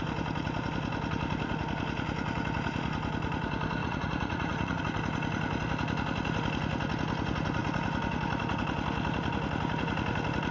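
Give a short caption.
Kubota RT120 walking tractor's single-cylinder diesel engine running steadily under load, its cage wheels working a flooded rice paddy, growing slowly louder as it approaches.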